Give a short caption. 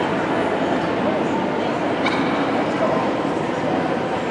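Dogs barking and yipping over the steady chatter of a crowd in a dog show hall.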